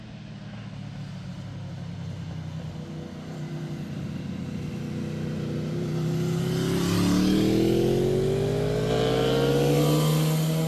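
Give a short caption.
Motorcycle engines passing on a winding road.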